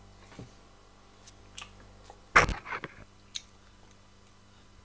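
Handling noise from a clip-on lapel microphone being fingered: scattered small clicks and one sharp knock about halfway through, followed by a few smaller clicks, with faint mouth sounds of sipping from a drinks can.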